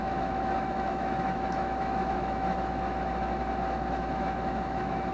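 Steady room noise: an even hiss with a constant steady hum.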